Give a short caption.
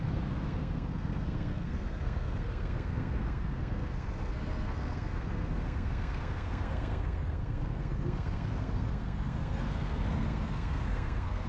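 Steady noise of a car driving: engine and tyre noise without a break.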